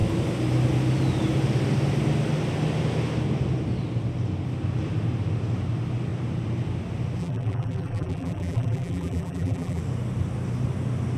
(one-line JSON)
{"title": "Cl., Bogotá, Colombia - ParkWay Bogotá", "date": "2022-04-16 13:20:00", "description": "Una tarde de Sábado en Semana santa del 2022 en el ParkWay Bogotá - Registrado con Zoom H3-VR / Binaural", "latitude": "4.63", "longitude": "-74.08", "altitude": "2566", "timezone": "America/Bogota"}